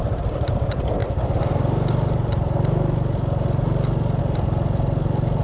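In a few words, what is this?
motorbike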